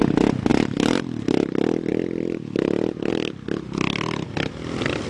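Sport ATV engines running, with one quad revving hard as it accelerates up a steep dirt hill climb; the sound is rough and choppy.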